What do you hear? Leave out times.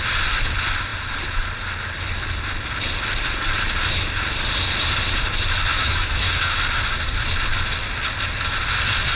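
Honda XR 600's single-cylinder four-stroke engine running steadily while the bike is ridden, mixed with heavy wind rumble on the microphone.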